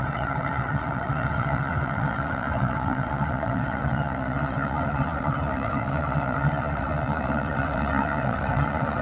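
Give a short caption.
Komatsu D61EX crawler bulldozer's diesel engine running steadily under load while it pushes a pile of earth, together with the noise of its tracks.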